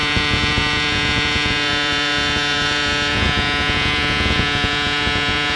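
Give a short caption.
Jaskolka Mk II 2.5 cc model diesel engine turning a propeller. It starts out running rough and uneven.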